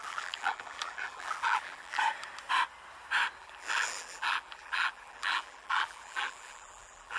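Young Belgian Malinois panting hard in a steady rhythm of about two breaths a second while it grips a jute bite pillow.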